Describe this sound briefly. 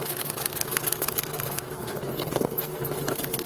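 Excavator's diesel engine idling steadily, an even, unchanging drone with no change in speed.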